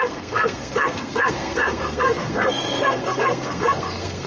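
An animal calling in a run of short, pitched cries, about two or three a second.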